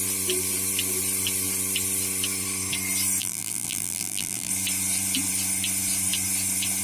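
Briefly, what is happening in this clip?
Electric cow milking machine running while a cow is milked: a steady hum from its vacuum pump motor, a hiss of air, and a fast, even ticking from the pulsator as milk is drawn through the teat cups into the claw bowl.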